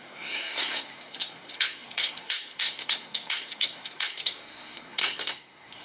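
Sharp metallic clicks and clinks, a dozen or so at an uneven pace, as a socket and extension bar are handled and pushed onto a torque wrench's drive. A louder double click comes shortly before the end.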